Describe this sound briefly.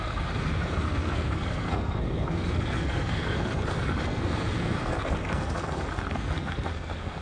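Motorcycle being ridden, its engine running steadily under a loud rush of wind on the microphone.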